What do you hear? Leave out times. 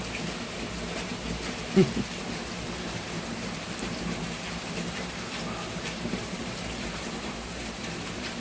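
Steady rain during a thunderstorm.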